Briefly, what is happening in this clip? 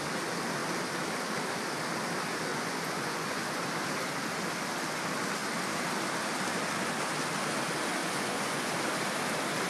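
Mountain creek pouring in small waterfalls over rock into pools: a steady rush of falling, splashing water.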